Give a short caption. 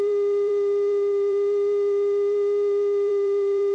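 Steady 420 Hz television test tone accompanying the EIA color bars after a station's sign-off. A single brief click.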